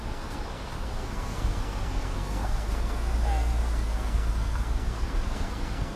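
Road traffic: cars passing on the street, with a low rumble that swells about halfway through.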